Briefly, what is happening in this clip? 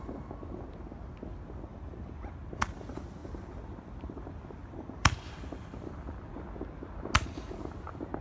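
Fireworks going off.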